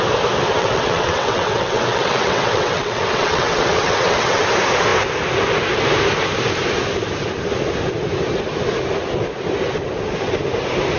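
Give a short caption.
Indian Ocean surf breaking and washing up a sandy beach, with wind buffeting the microphone.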